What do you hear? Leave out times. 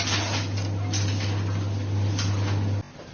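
Minced pork being added and worked into grated bottle gourd in a metal bowl.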